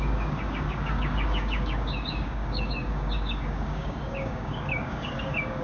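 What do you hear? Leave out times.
A songbird singing: a run of short chirps that speeds up into a rapid trill.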